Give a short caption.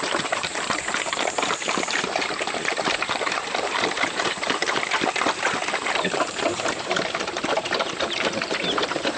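A herd of pigs and piglets eating wet mash from troughs: a continuous, dense clatter of chomping, smacking and slurping.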